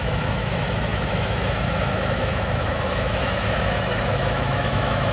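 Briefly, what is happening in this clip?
Steam traction engine working hard under load for the spark show, its exhaust making a steady loud noise as the stack throws sparks, with voices mixed in.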